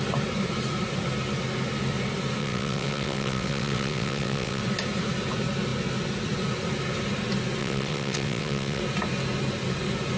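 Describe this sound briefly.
A steady low mechanical hum, with light clicks of a wooden spatula against a pan as spaghetti is stirred.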